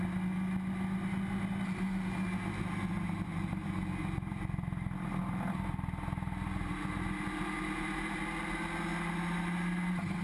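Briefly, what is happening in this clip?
Race car engine running hard on track, its pitch climbing in long stretches and falling back several times.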